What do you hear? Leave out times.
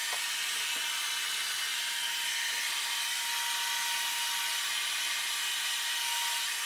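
Hand-held hair dryer switched on, blowing air across wet acrylic paint on a canvas to spread it.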